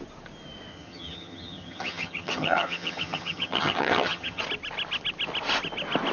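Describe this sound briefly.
Birds chirping.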